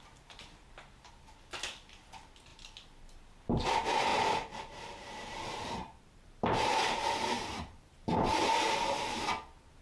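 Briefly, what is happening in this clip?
Hand sanding of a dried first coat of filler on plasterboard.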